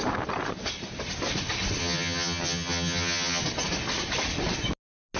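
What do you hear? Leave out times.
Long-distance passenger train running on the track: a steady rumble with the clickety-clack of wheels over rail joints.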